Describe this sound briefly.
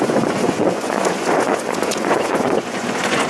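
Pickup truck driving over a rough grass field, heard from inside the cab: a steady rumble of engine and tyres with many rattles and knocks as it bounces over the ground.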